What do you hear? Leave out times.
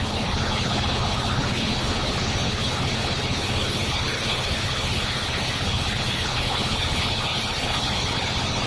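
Sawmill bandsaw machine running steadily with an even low mechanical hum as durian-wood planks are fed through the blade.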